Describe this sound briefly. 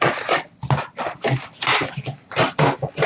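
Upper Deck SP Authentic hockey card box and its foil packs being opened by hand: a run of irregular crinkles and rips.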